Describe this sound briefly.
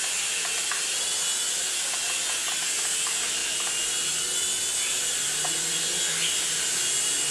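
Small radio-controlled toy helicopter flying: a steady high-pitched whir from its electric motors and spinning rotors.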